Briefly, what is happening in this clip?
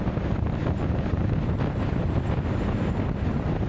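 Wind buffeting an action camera's microphone on a moving Honda Forza 350 scooter: a loud, steady rush of wind noise with the scooter's riding noise beneath it.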